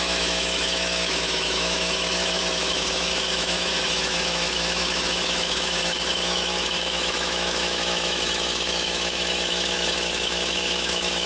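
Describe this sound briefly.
Stihl MS 291 chainsaw's two-stroke engine idling steadily without cutting.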